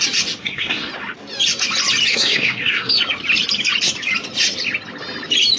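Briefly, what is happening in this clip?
A flock of budgerigars chirping and chattering nonstop, many short calls overlapping with sharp squawks among them.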